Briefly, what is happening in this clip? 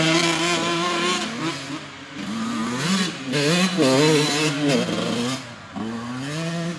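Dirt bike engines revving up and down over and over, the pitch climbing as the throttle opens and falling as it shuts, with stretches of steadier running in between.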